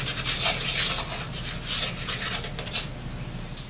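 Light, rapid scratching and rubbing of small wooden plaque pieces being handled and slid on a wooden tabletop, fading toward the end.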